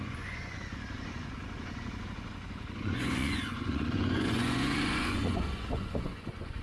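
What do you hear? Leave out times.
KTM 890 Adventure R parallel-twin engine idling steadily.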